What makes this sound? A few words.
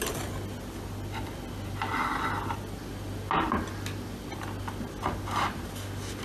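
whisk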